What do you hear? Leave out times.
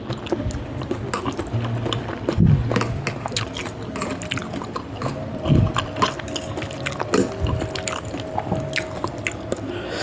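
Close-up sounds of a person eating: chewing, with small clinks and scrapes of a metal fork and spoon against the plate.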